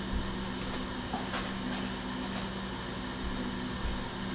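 Steady electrical mains hum, with a few dull low thumps, the strongest near the end.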